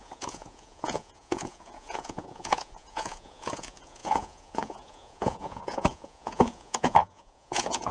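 Footsteps of a person walking on a wooden boardwalk: steady knocks at an even pace of about two steps a second.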